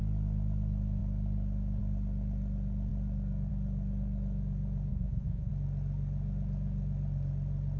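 Audi B5 S4 Avant's 2.7-litre twin-turbo V6 idling steadily after a cold start, heard at the tailpipe of its custom 3.5-inch single exhaust with 3-inch downpipes and 200-cell cats.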